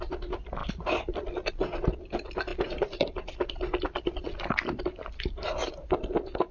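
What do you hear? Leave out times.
Chewing and crunching of food, with a fork scraping and clicking against the serving tray as food is picked up.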